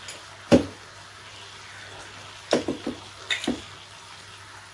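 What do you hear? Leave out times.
Chopsticks and utensils clinking and tapping against bowls, plates and the hotpot as people eat.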